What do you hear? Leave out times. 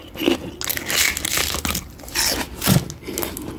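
Irregular bursts of rustling and crinkling handling noise close to the microphone.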